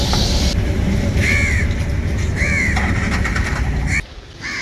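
A crow cawing four times in short arched calls over a steady low rumble, which drops away sharply near the end.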